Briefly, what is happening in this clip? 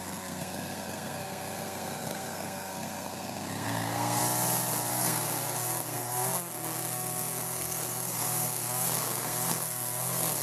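Two-stroke brush cutter engine running steadily.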